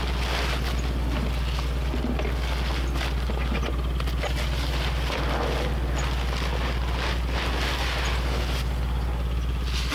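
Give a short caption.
Granular 10-10-10 fertilizer being handled: faint rustles and clicks of its plastic bag.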